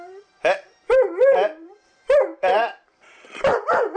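A Weimaraner 'talking back': four bursts of drawn-out, howl-like yowling grumbles whose pitch wavers up and down, with short pauses between them. It is the dog's vocal protest at being told no.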